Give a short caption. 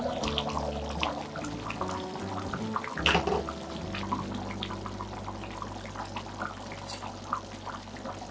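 Thick curry gravy bubbling and popping in a pan on the stove while a slotted spatula stirs it, with scattered clicks of the spatula against the pan.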